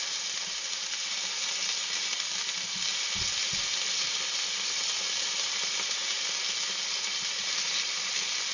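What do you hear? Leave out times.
Sliced wood hedgehog and brown birch bolete mushrooms sizzling steadily in olive oil in a nonstick frying pan as a silicone spatula stirs them.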